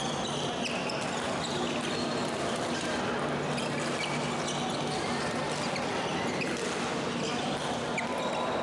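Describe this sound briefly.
Badminton rackets hitting shuttlecocks, a run of sharp smacks from rallies on this and neighbouring courts, echoing in a large sports hall over background chatter and a steady low hum.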